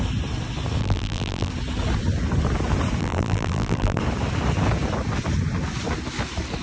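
Motorboat running at speed, wind buffeting the microphone and water rushing past the hull in a steady, gusty roar.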